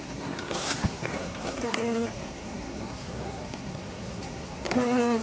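A bee buzzing in flight, in two short passes of about half a second each: one about one and a half seconds in and one near the end.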